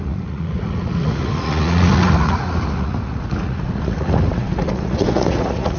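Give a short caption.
Toyota Tacoma i-FORCE MAX's turbocharged 2.4-litre inline-four engine revving up and down as the pickup drives a dirt trail.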